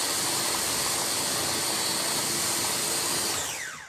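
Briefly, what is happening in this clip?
Electric mini chopper's motor running steadily as it processes chocolate ganache.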